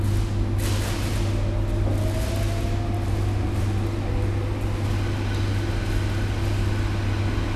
A coin-operated laundry, with a lot of washing machines operating. Soporific sound !